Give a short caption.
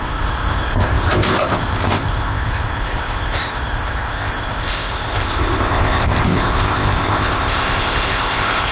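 Radio-controlled model tow truck unloading: a few clicks.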